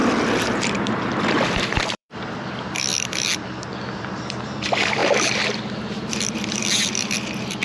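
A hooked fish splashing at the water's surface in a few short bursts, over a faint steady low hum. The sound cuts out completely for a moment about two seconds in.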